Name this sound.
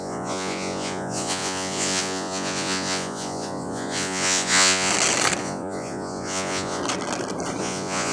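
paper rustling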